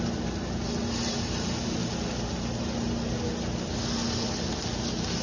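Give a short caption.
Whole squid sizzling on a grill over a steady low hum, with a few sharp clicks of metal tongs against the grate.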